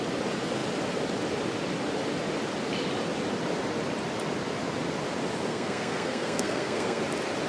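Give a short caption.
A steady rushing outdoor background noise runs throughout, with a few faint small clicks.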